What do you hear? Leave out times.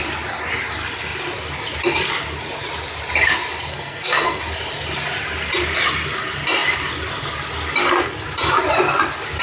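A metal spatula repeatedly knocking and scraping against a steel kadai as sliced bitter gourd and potato are stir-fried, over a steady frying hiss.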